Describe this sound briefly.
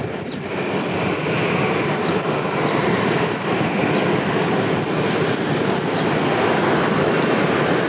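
Boeing 737-800's CFM56 turbofan engines running at taxi power: a steady jet roar and hiss that grows louder as the airliner swings round to line up for takeoff.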